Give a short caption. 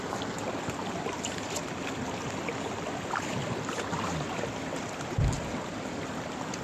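Shallow mountain stream running over rocks, a steady rush of water, with a few brief faint knocks and splashes.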